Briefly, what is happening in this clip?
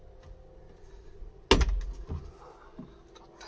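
Hard plastic snaps and knocks as a Ford Mondeo Mk5's door speaker is pried out of the inner door panel.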